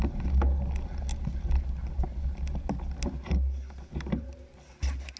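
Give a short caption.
Wind buffeting a bike-mounted GoPro Hero 3 and cyclocross tyres rolling on pavement at racing speed.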